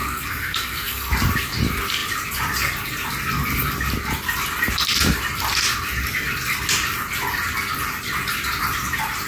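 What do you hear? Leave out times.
Scattered light clicks and clatters of small plastic Lego bricks and a plastic bottle being batted about by playing kittens on a tiled floor, irregular and sparse over a steady hiss.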